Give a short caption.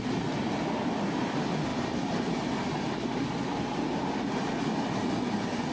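Express passenger train of LHB coaches passing through a station at high speed without stopping: a steady rushing rumble of wheels on the rails.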